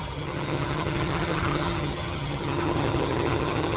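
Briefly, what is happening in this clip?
Engine of a 4x4 off-roader driving through a river deep enough to nearly submerge it, exhaust puffing smoke from a raised pipe.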